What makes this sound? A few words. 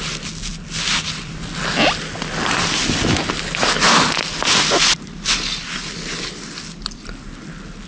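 handling noise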